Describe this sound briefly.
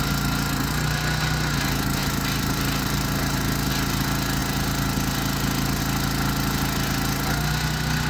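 Small gasoline engine of an Oregon hydraulic log splitter running steadily while the splitter is worked.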